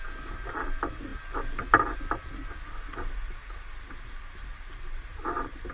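JLG E450AJ electric articulated boom lift moving its boom: a steady low hum from its electric hydraulic drive, with clusters of short creaks and clicks about half a second in, around one and a half seconds in and again near the end.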